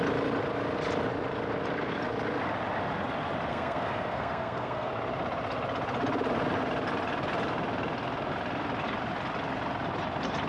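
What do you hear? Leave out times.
GasGas ES700 enduro motorcycle's single-cylinder four-stroke engine running as the bike is ridden off-road, its note swelling and holding steady in three long stretches and easing between them, over a constant rush of riding noise.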